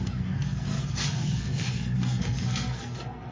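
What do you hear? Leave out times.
A steady low hum, with a series of short rustles and clicks from the handling of a paper wiring diagram and orange flexible electrical conduit.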